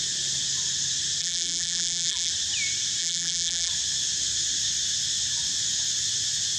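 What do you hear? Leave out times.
A loud, steady chorus of insects.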